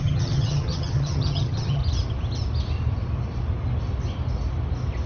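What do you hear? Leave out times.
Small backyard songbirds chirping and twittering, many short overlapping chirps with no break, over a steady low background rumble.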